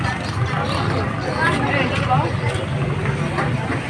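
Busy open-air market: people talking nearby and a general crowd chatter, over the steady low running of motorbike and car engines in the street.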